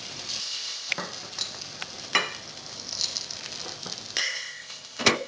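Beaten egg rolled around mozzarella frying in a little oil in a pan, with a steady sizzle. A spatula scrapes and clicks against the pan a few times.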